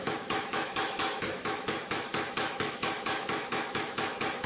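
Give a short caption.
Anyang 25 kg (55 lb) self-contained air power hammer forging a red-hot steel bar.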